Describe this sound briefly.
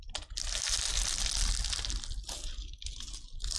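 Crunchy bingsu slime being worked by hand, its small plastic beads crackling and crunching in repeated swells that rise and fade.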